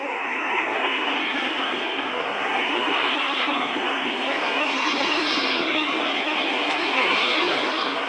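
Road traffic: cars passing on a wet road, a steady rush of tyre and engine noise that swells toward the end and then eases.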